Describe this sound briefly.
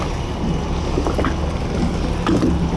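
Steady low hum of a boat engine running on the river.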